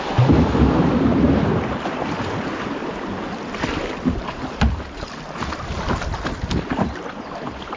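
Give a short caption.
Rushing, splashing river water as an open canoe runs through a small weir's chute, with wind buffeting the microphone.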